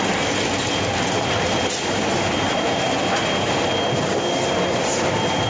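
Kitchen towel paper production line machinery running: a loud, steady mechanical clatter of conveyors and rollers, with a thin steady high whine above it.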